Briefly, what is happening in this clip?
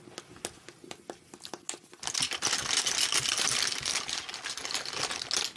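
Close-miked crinkling and tearing as makeup items are handled, with quick runs of small clicks and taps. The sound comes in bouts.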